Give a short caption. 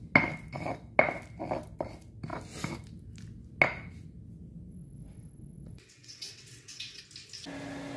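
Stone pestle knocking and grinding shallots and garlic against a flat stone mortar in uneven strokes.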